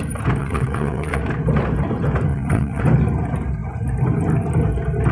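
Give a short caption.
Maruti Suzuki Eeco's four-cylinder engine running steadily as the van drives slowly over a rough dirt track, heard from inside the cabin: a low drone with frequent small knocks and rattles from the bumps.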